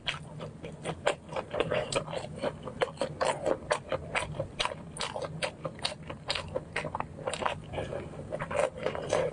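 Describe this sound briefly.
Close-miked eating sounds: wet chewing and biting of sauce-coated fried chicken and spicy instant noodles, a steady run of quick mouth clicks and crunches with a few longer noisy mouthfuls.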